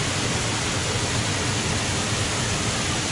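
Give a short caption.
Waterfall heard from right behind its falling curtain: a dense, steady rush of water pouring down and splashing onto the rocks.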